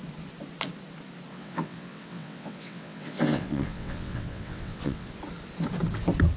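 Steady low rumble of wind and water around a bass boat, with a few sharp knocks and one louder splashy burst about halfway through as a largemouth bass is unhooked and handled on deck. Near the end come more splashy noises as the fish is lowered back to the water.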